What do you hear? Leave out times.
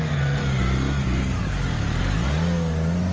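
BMW R 1300 GS's boxer-twin engine revving up and down as the bike is ridden slowly around the arena track.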